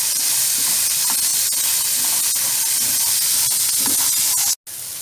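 Boiled black chickpeas sizzling loudly in hot oil in a frying pan while a wooden spatula stirs them, with light ticks of chickpeas and spatula against the pan. The sizzle cuts off abruptly about four and a half seconds in, then comes back quieter.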